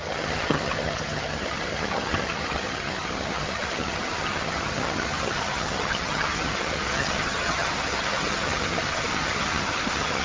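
Steady rush of a forest creek's running water, with a few faint scattered drips.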